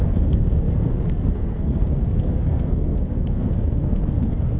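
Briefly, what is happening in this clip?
Steady wind rush on the microphone of a moving Honda CB1300 Super Bol d'Or, with the motorcycle's inline-four engine running underneath at a steady cruise.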